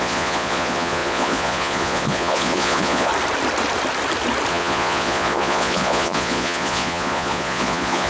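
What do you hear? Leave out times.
Shallow, rocky creek running steadily.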